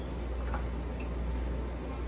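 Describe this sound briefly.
A metal ladle clinking against the canning funnel and pot while pickle brine is ladled into jars.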